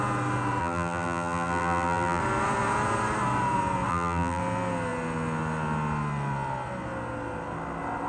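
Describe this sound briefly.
Onboard sound of a Kawasaki ZX-10RR superbike's inline-four at high revs, its pitch climbing steadily under acceleration with a loud rush of wind.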